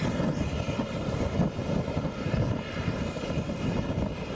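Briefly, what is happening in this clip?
A steam-hauled passenger train in motion, heard from a carriage window: a steady rumble of wheels on rail mixed with rushing air.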